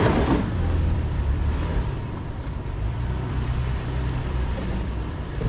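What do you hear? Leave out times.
Toyota 4Runner's engine running under throttle as it powers out of a muddy hole in four-low.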